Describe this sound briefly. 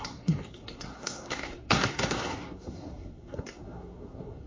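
Eating: faint, scattered clicks and short scrapes of a spoon against a plate, with chewing.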